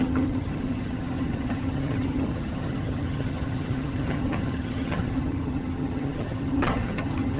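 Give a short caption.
Caterpillar backhoe loader's diesel engine running steadily under hydraulic load, its pitch dipping and rising slightly as the boom and bucket work. About a dozen sharp metallic clanks and knocks from the digging arm and bucket are scattered through it.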